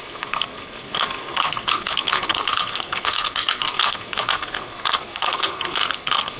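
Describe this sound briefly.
Rubik's Cube being turned quickly by hand: rapid runs of plastic clicking and clacking as the layers snap round, broken by short pauses.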